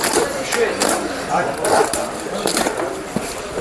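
Utility knife slitting the packing tape on a cardboard box: a string of short scrapes and sharp clicks at irregular intervals.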